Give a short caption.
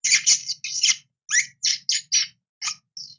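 Nutria (coypu) chewing a piece of bread or cracker held in its paws: an irregular run of short, sharp crunching bites in quick clusters, with brief silent gaps.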